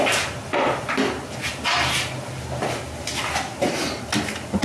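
A series of short scrapes and knocks, about six in five seconds and loudest about two seconds in: a person moving about and handling things.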